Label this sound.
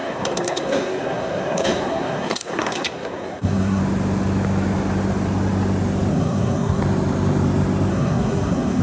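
car engine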